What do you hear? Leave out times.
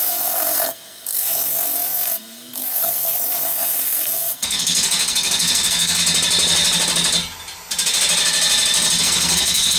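Wood lathe turning a large plane-tree bowl blank while a hand-held turning tool cuts into its face: a hissing scrape that breaks off and resumes many times as the tool meets and leaves the wood.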